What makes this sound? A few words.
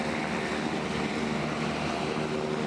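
turboprop aircraft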